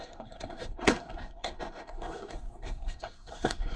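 Cardboard and plastic packaging of a Pokémon card collection box being handled and opened: a string of irregular sharp clicks, crackles and crinkles, the sharpest right at the start and about a second in.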